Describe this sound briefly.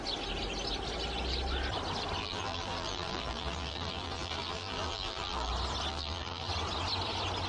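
European goldfinches twittering: a continuous chatter of many short, high calls.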